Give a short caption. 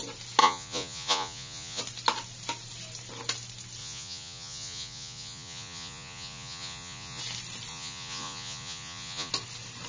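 Chicken pieces and minced garlic sizzling in hot oil in a metal wok, a steady hiss with many short scrapes and clicks from a metal spatula against the pan.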